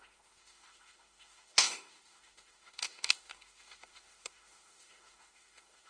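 A PCP air rifle fires once, a single sharp crack about one and a half seconds in. About a second later comes a quick cluster of clicks, and one more click follows near the end.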